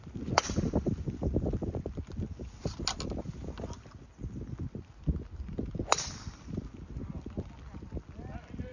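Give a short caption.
Golf clubs striking balls.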